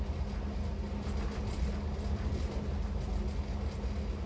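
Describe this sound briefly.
Steady low rumble of a V/Line N class diesel locomotive running at speed, heard from the cab.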